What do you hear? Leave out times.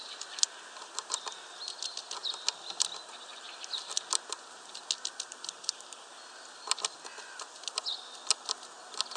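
Grey-headed woodpecker pecking at a fat cake in a wire feeder.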